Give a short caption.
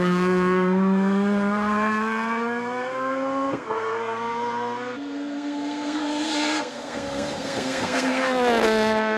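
Peugeot 106 S16's 1.6-litre sixteen-valve four-cylinder engine running hard at high revs, its pitch climbing under acceleration and dropping at gear changes and on lifting for bends, again and again.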